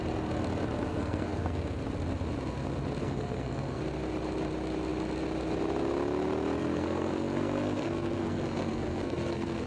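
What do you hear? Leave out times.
KTM 990 SMT's V-twin engine through a LeoVince aftermarket exhaust while riding. The engine note rises and falls with the throttle and gear changes.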